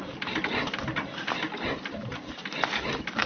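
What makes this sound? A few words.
tractor engine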